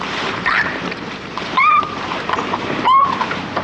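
A woman's short, high-pitched squeals of protest, three of them about a second apart, each rising in pitch, muffled by a hand held over her mouth and nose as she is forced to take a pill.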